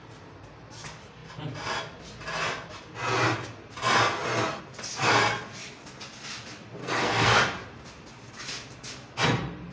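A hand rubbing along the edge of a marble countertop slab: a series of rough rubbing strokes, about one a second, loudest in the middle with one longer stroke.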